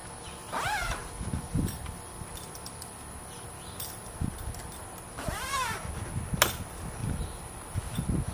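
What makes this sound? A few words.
animal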